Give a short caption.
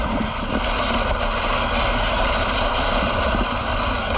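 Dog sled moving fast over a groomed snow trail: a steady, loud rush of the runners on packed snow, mixed with wind on the microphone.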